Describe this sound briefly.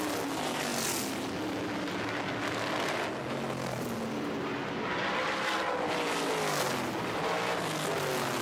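Several supermodified race cars' V8 engines running around a paved oval, their pitch repeatedly rising and falling as the cars pass and lift and accelerate through the turns.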